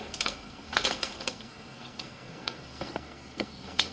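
Sewer inspection camera's push cable being fed down the line: irregular clicks and knocks, bunched in the first second and a half and sparser after, over a low steady hum.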